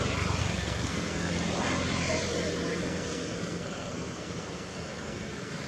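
Steady low engine drone of a motor, running evenly under a broad hiss and easing off a little in the second half.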